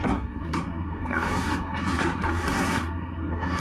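Hard plastic clicks and clattering as a Bambu Lab AMS filament unit is handled and fitted back together, with two sharp clicks at the start, a stretch of rattling in the middle and another click at the end.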